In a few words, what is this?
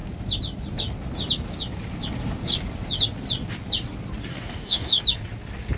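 chick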